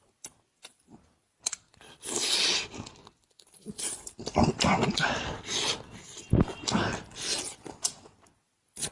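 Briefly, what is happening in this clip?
Close-miked eating sounds: a person chewing and biting food in irregular bursts with short pauses between.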